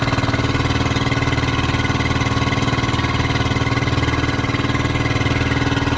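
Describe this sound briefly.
Small boat engine of a motorized bangka running steadily at constant speed, with an even low drone throughout.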